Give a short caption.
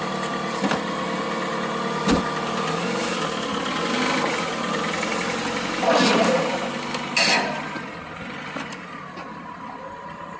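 Car engine idling steadily, with knocks and bumps from the phone being handled.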